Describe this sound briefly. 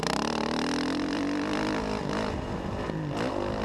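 Kawasaki KX450F's single-cylinder four-stroke engine revving up and falling back again and again as the dirt bike is ridden hard round a motocross track.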